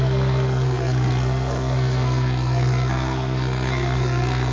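Tractor diesel engine running at a steady pitch, with faint voices over it.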